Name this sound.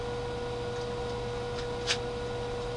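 hum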